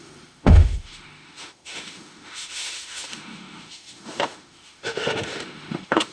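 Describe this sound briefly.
Air filter parts and a mounting screw being handled.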